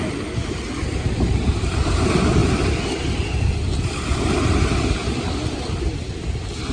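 Outdoor beach ambience: wind rumbling on the microphone in uneven gusts over the steady wash of surf.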